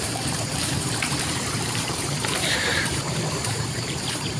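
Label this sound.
footsteps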